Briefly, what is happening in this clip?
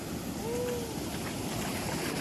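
Ocean surf breaking and foamy wash running up over a sand beach: a steady rushing noise, heaviest in the low end.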